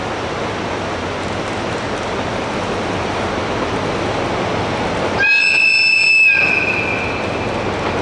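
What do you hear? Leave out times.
A passing train runs with a steady rumble.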